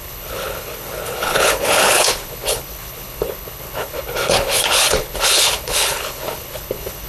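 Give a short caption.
Small scissors of a folding multitool snipping through the edge of a cardboard mailer envelope, in runs of short crisp cuts with paper and cardboard rustling. A couple of sharp clicks come first.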